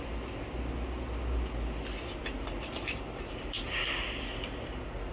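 Folded colored paper being handled and opened, with soft crinkles and scratches, a sharp click about three and a half seconds in and a short rustle right after it.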